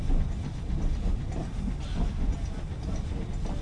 Steamers Descent from Torpantau, Merthyr Tydfil, Wales, UK - Steam Train
A narrow guage steam train makes the easy descent from the highest point on this railway in the Brecon Beacons National Park. The recorder and two mics are on the floor of the guard's van and the shotgun pointing along the length of the short train through an open doorway. There are glimpses of the Welsh accent and sounds of the train.
MixPre 3 with 2 x Rode NT5s + Rode NTG3. I always use omni capsules on the NT5s.